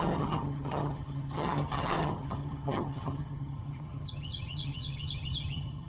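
Rusty steel poles clanking against scrap metal as they are loaded into a pickup truck bed, several loud metal hits in the first three seconds, over a steady low hum. Around the middle a bird sings a quick trill of about eight chirps.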